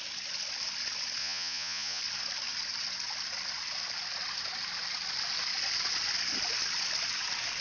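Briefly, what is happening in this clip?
Water rushing and swirling steadily in a vortex.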